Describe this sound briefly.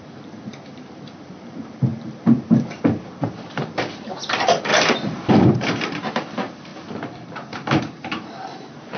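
Knocks, bumps and handling noises of someone moving about close to the microphone.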